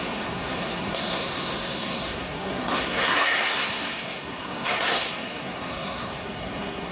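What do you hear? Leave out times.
CNC tube bending machine with automatic tube loader working: a steady hum and hiss broken by about five sharp metallic clanks and short hisses, some ringing on briefly.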